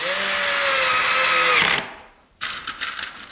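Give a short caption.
Black & Decker cordless drill/driver driving hinge screws into wood.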